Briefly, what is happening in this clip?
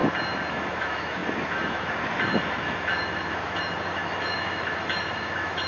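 CSX diesel locomotive leading a loaded coal train, approaching at a crawl with its engine running and a few wheel clicks on the rail.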